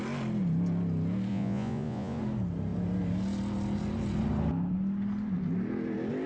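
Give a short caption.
Ford Raptor pickup's V8 engine revving hard, its pitch repeatedly rising and falling as the truck slides on gravel, over a hiss of tyres on loose gravel.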